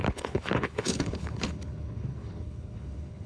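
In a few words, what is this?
handling noise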